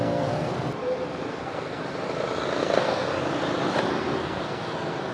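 Street traffic with motorbike and scooter engines running, a steady busy street noise. The sound changes abruptly about half a second in.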